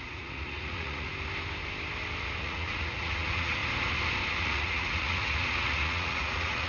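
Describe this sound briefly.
Sport motorcycle's engine running while ridden through tight bends, its pitch gliding up and down with the throttle.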